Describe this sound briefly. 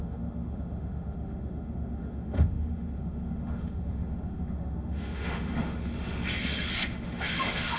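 A boat's outboard motor running steadily at trolling speed, a low, even hum.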